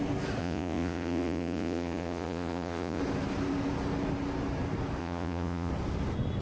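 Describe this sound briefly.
Motorbike engine running on the move, with wind blowing over the microphone.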